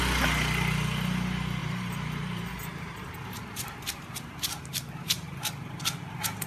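Low rumble of passing road traffic that fades about two and a half seconds in, followed by a run of light, sharp clicks, about two to three a second.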